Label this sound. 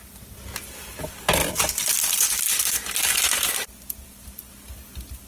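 paper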